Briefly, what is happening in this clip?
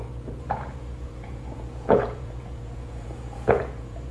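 A person gulping water from a glass jar close to the microphone: about five separate swallows, the last three the loudest.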